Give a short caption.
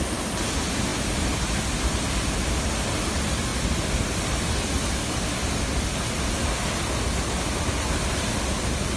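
Athirappilly Falls, a large waterfall, giving a steady, even rush of falling water that fills every pitch from deep rumble to hiss.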